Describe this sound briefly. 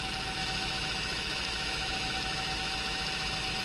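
Maxtor 8051A 41 MB hard drive running, its heads seeking back and forth in sweeping patterns under the hdmotion test: a steady whine and hiss from the spinning platters over fast, flickering seek chatter. The spindle bearings are worn and noisy.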